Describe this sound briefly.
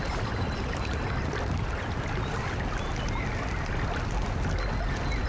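Steady rush of running river water.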